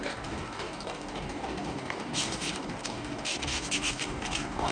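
A hand rummaging among hard, chalky chunks of cornstarch in a box: after a couple of quiet seconds, a run of short scrapes, rustles and clicks as pieces are handled, the loudest click just before the end.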